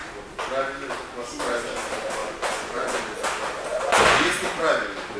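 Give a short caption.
Indistinct talking echoing in a large training hall.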